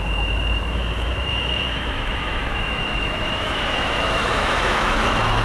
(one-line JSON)
{"title": "Bikeway close to Vienna International Centre, Subway - Crickets in Vienna (excerpt, schuettelgrat)", "date": "2004-08-22 23:00:00", "description": "Crickets, traffic noise, bicycles, siren, recorded at night. Part of \"Grillen in Wien\" (\"Crickets in Vienna\")", "latitude": "48.23", "longitude": "16.41", "altitude": "159", "timezone": "Europe/Vienna"}